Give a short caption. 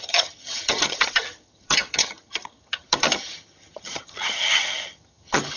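A Louisville fibreglass extension ladder being handled off a truck's ladder rack and set up, with many irregular clanks and knocks of its rails and metal rungs.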